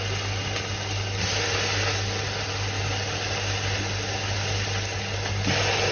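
Cod fillet sizzling in butter in a nonstick frying pan just after being turned over: a steady hiss that gets louder about one and a half seconds in and again near the end.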